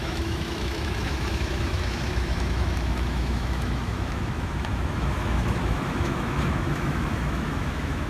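Road traffic: cars driving past on a street, a steady noise of engines and tyres that is strongest in the low end.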